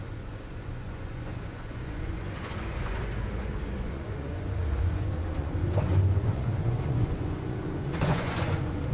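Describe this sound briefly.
Inside a LiAZ-5292.65 city bus: the engine runs steadily at low revs while the bus waits and creeps at a crossing.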